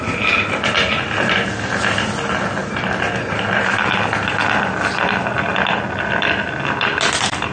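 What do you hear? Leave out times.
Marbles rolling down a wooden serpentine marble-run track with a continuous rattling roll.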